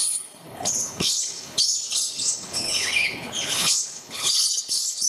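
Lories calling at close range: a run of shrill screeches and chatter, with a short gliding whistle about two and a half seconds in.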